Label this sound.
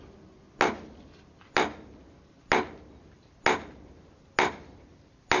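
forge hammer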